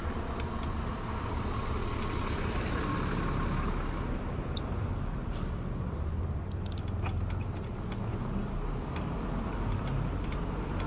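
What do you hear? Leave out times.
Riding a modded fat-tire e-bike: a steady low rumble of wind and road noise on the microphone.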